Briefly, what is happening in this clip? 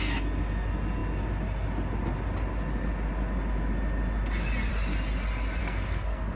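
CSX diesel-electric locomotive of a slug set rolling past slowly, its engine running with a steady low rumble. The wheels squeal against the rails in two longer high-pitched stretches, with short squeals just before each.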